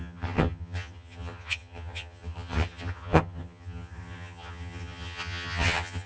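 Knocks, clicks and light steps of getting out of a parked car and handling gear, with two heavier thumps, one about half a second in and one about three and a half seconds in.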